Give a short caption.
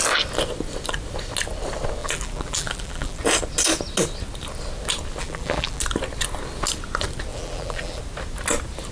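Close-miked eating: a person chewing and biting mouthfuls of rice and curry, wet mouth sounds with irregular sharp crunching clicks, along with the squelch of rice and curry being mixed by hand.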